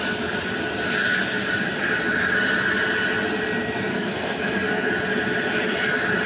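Twin jet engines of an Airbus A320neo-family airliner running at taxi power as the plane rolls past, a steady whine over a rushing noise that swells a little as it passes.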